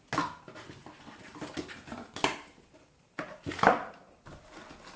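Products being handled and rummaged in an unboxing box: a series of short rustles, taps and knocks, the loudest about three and a half seconds in.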